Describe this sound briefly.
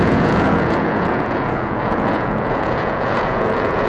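Jet noise from a Eurofighter Typhoon's twin EJ200 turbofan engines, loud throughout.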